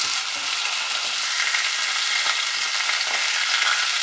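Rohu fish steaks sizzling steadily in hot oil in a pan on medium heat, with a few light scrapes and knocks of a wooden spatula turning them.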